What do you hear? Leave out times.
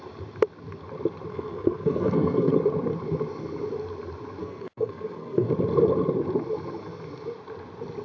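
Scuba diver's regulator breathing underwater.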